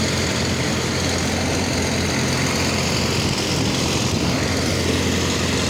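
Steady running noise of a passenger train heard from inside the carriage as it moves, with a constant low hum beneath it.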